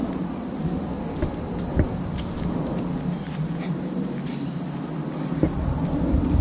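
A steady, high-pitched chorus of insects over a low rumble, with a few soft knocks.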